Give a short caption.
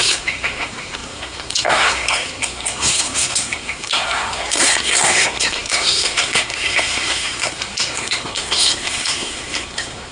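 Close-miked chewing and wet mouth sounds of eating bulgogi with stir-fried kimchi.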